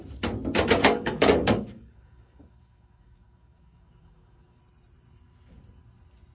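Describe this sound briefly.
Intermittent knocking and scraping on metal over a low steady hum.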